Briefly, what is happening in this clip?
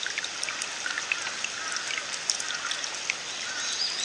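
Steady rain falling, a continuous hiss peppered with many small drops ticking on wet leaves and into puddle water.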